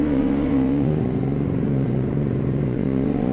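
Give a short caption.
Bored-up Yamaha X-Ride scooter's single-cylinder engine breathing through a Tekamoto TriOval aftermarket silencer, heard from the saddle while riding. The engine note climbs and falls several times as the throttle is opened and eased off.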